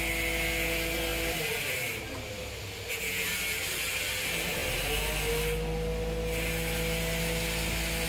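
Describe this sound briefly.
Truck-mounted hydraulic crane running under load with a steady machine whine and hiss while it hoists a heavy engine.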